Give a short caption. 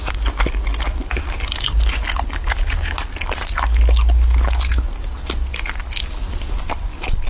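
Close-miked eating: a woman biting and chewing a soft matcha tiger-skin sponge cake roll, with many sharp wet mouth clicks and smacks over a steady low hum.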